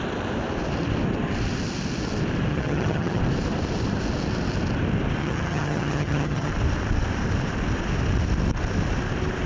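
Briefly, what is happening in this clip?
Wind rushing over the microphone, with tyre noise from a Silenzio 45 electric scooter riding on asphalt: a loud, steady rumble.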